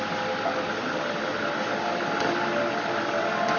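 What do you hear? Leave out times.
Geeetech Prusa i3 3D printer printing: its stepper motors whine at shifting pitches as the print head moves, over the steady hiss of its cooling fan.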